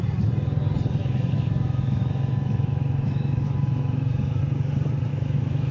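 A vehicle's engine running steadily while riding along, with a constant low drone and the rush of wind and road noise.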